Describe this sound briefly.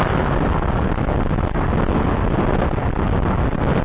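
Loud, steady wind rush on the microphone of a camera riding an open motorcycle, with engine and road noise underneath.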